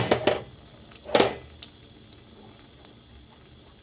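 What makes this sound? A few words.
kitchen sink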